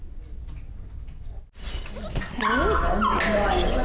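Small dog whimpering and yipping, starting about two and a half seconds in, after a stretch of faint room tone.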